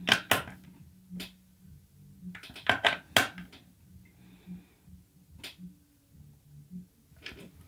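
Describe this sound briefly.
Irregular small metallic clicks and ticks as a hand tool tightens the nuts on new RCA jacks in the steel rear panel of a 1966 Fender Vibrolux Reverb amplifier chassis.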